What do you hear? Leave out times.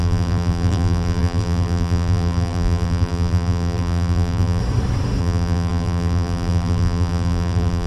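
Steady industrial machinery drone: a low, even rumble with a hum.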